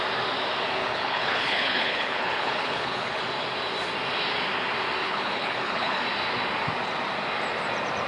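Jet airliner engines running at taxi power: a steady rushing noise with a faint high whine.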